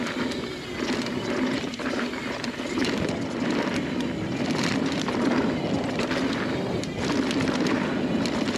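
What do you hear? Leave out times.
Mountain bike riding fast down a dirt singletrack.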